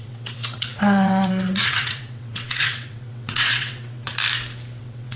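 Paper cutouts being handled, rustling in several short bursts, with a brief hummed note about a second in.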